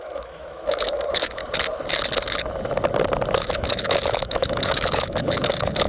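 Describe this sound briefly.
Mountain bike rolling down a dirt forest trail, heard through a handlebar-mounted camera.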